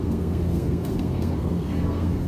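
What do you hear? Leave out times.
Steady low drone inside the cabin of an Airbus A330neo on the ground, an even hum from the aircraft's engines and air systems, with a few faint clicks and faint cabin voices underneath.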